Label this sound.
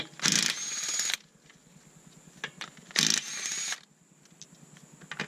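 impact wrench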